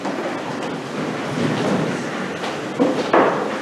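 Pews and clothing rustling, with a sharper wooden knock about three seconds in, as a congregation sits down in a church.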